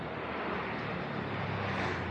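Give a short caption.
Street traffic.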